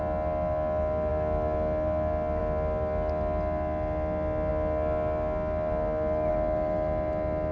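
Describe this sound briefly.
Airliner cabin noise during descent: the jet engines drone steadily, several steady tones over a low rumble.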